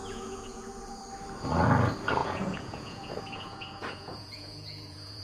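A dog growling briefly about one and a half seconds in during rough play with another dog, over a jungle background of small insect and bird chirps.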